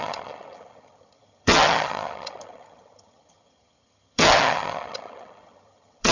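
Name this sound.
rifle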